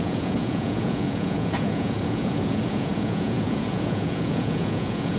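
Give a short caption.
Steady cabin noise inside a Boeing airliner on approach: engine drone and rushing airflow, with a few faint steady tones running through it.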